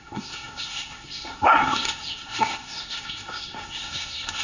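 A dog barking at a snake: one loud bark about one and a half seconds in and a softer one a second later, over light rustling and scuffling.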